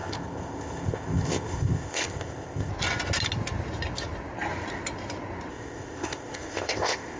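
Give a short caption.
Irregular metallic clinks, knocks and scrapes as steel drum-brake shoes and a brake drum are handled and set down on concrete, over a steady low background rumble.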